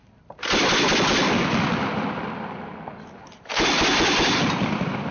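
Mk 19 40 mm automatic grenade launcher firing a three-round burst a little under a second in. A second, equally loud burst of reports follows about three seconds later. Each dies away in a long, slowly fading echo.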